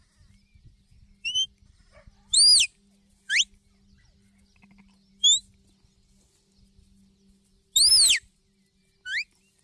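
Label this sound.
lamb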